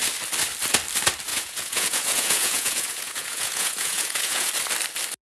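Paper bag crinkling and dried fennel seed heads crackling inside it as they are bashed and crushed to knock the seeds off, a dense run of crackles and sharp clicks. It cuts off suddenly near the end.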